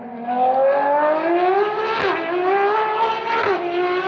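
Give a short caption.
Ferrari FXX K's V12 engine accelerating hard past on track. Its note climbs through the gears.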